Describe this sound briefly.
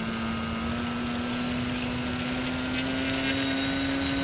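A homemade radio-controlled seaplane's motor and propeller running up as the plane taxis on the water.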